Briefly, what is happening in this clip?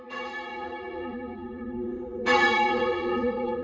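Church bells ringing.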